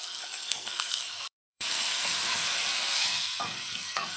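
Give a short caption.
Raw chicken pieces sizzling in hot oil with chopped onions in a metal pan, just added and being stirred with a wooden spoon.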